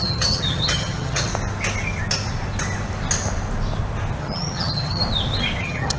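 A bird singing two high, descending warbled phrases, one at the start and one about four and a half seconds in, over short high ticks repeating about twice a second and a steady low hum.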